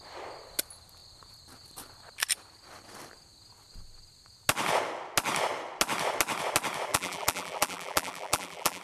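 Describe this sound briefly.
Glock 43X 9mm pistol firing.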